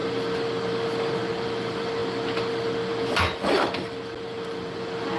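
A metal camera stand being handled: two sharp knocks about half a second apart, about three seconds in, as it is picked up and set upright. A steady hum runs underneath.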